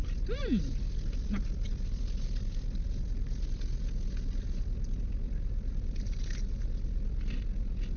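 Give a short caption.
Steady low rumble inside a parked car's cabin, with a few faint crunches and clicks from eating crispy fried chicken.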